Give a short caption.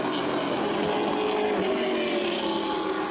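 Several short-track race car engines running at speed around the oval. Their pitch rises and falls as the cars accelerate, back off and pass.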